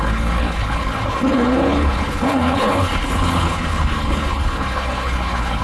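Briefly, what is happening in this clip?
BMW F800 parallel-twin motorcycle engine revving, its pitch rising and falling.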